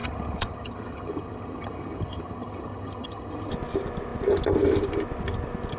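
Handling noises at a workbench: a single sharp click about half a second in, then a brief cluster of knocks and rattles a little past the middle, the loudest part. A faint steady hum runs underneath.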